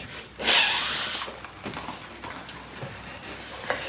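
A woman crying: one loud, noisy breath through the nose about half a second in, lasting just under a second, then faint small clicks.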